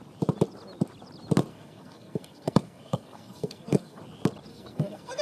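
Footballs being kicked on a grass pitch in a passing drill: a run of sharp, irregular thuds, with several balls in play at once.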